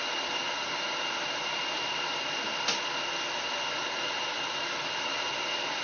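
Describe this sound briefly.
Hand-held hair dryer running steadily on a chinchilla's fur: an even rush of air with a thin, steady whine.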